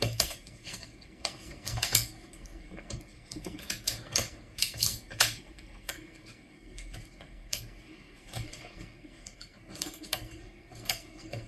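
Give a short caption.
Scattered light clicks and taps of small plastic and metal laptop parts and tools being handled during disassembly.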